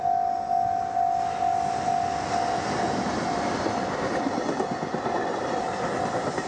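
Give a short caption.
EF210 electric locomotive passing at the head of a long container freight train, the wagons' wheels clattering over the rail joints, with a steady, slightly pulsing high tone throughout.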